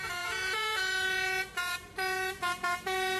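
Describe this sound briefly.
Bus telolet horns, Basuri-type multi-tone air horns, playing fast repeating tunes of short stepping notes.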